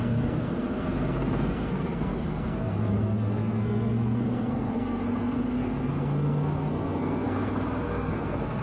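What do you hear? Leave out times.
Car engine and road noise heard from inside the cabin while driving at speed: a steady loud drone, with a low engine note that comes and goes and slowly rises in pitch.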